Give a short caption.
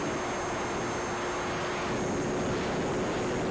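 Electric motor and propeller of a Multiplex EasyStar RC plane running steadily at cruise, heard from a camera mounted on the plane, with loud wind rush over the microphone.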